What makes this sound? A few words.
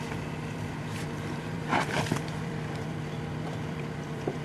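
microwave oven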